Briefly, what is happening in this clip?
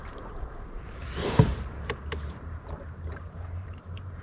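Canoe paddle strokes in calm lake water.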